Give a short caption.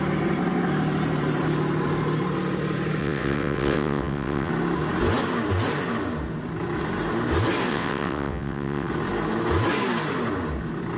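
Freshly rebuilt Yamaha TR-1 three-cylinder engine of a 2016 VX WaveRunner running on a flushing hose.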